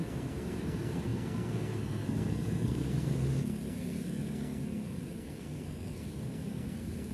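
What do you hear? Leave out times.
Road traffic passing on a wet road: the diesel engine of a bulldozer-type heavy machine running.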